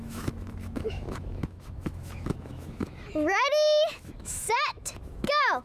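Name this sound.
hands on mat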